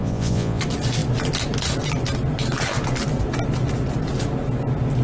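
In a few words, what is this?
card pack wrapper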